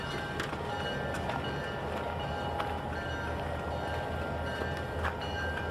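Diesel switching locomotives running at low throttle with a steady low hum, while a train is picked up. Brief high squeals come and go, and a few sharp metallic clanks sound, the loudest about five seconds in.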